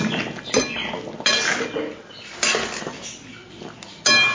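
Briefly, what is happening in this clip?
Steel spatula stirring a curry in a metal kadai, knocking and scraping against the pan in about ten short metallic clinks that ring briefly.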